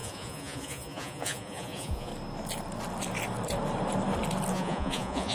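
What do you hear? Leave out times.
Close-up chewing of a mouthful of rice eaten by hand.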